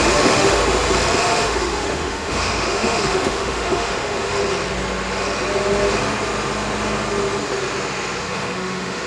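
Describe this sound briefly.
Cat D6K bulldozer's diesel engine running hard under load as it pushes dirt, heard close to its exhaust stack; the engine note dips and rises several times as the load changes.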